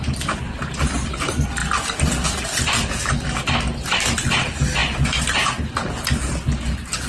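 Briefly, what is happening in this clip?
Chewing and crunching of singju, a Manipuri salad of raw vegetables, eaten by hand by several people, heard as irregular small clicks and crackles.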